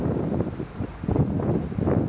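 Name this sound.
wind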